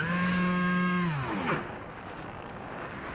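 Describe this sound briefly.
Sky Surfer RC plane in flight, heard from on board: a steady rush of wind over the airframe.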